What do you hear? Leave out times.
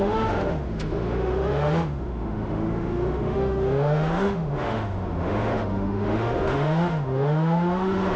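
Turbocharged Nissan Silvia S15 engine heard from inside the cabin, revving up and dropping back over and over as it is driven hard through a drift run.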